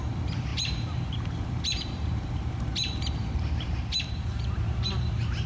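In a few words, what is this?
bird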